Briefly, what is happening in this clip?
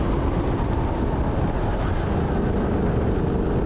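Sodi SR5 rental go-kart engine running flat out under racing load, heard from the driver's seat. Its pitch wavers up and down as the throttle is worked through the corners, over a steady rumble of wind and tyre noise.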